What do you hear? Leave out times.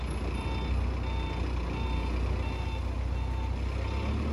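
Diesel engine of a CASE backhoe loader running as the machine manoeuvres.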